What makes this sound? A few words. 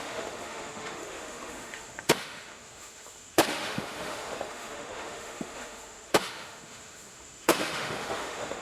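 fireworks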